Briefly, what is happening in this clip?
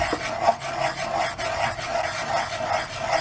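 A spoon scraping through dry roasted flour against a steel saucepan in quick repeated stirring strokes, a rasping scrape with each stroke.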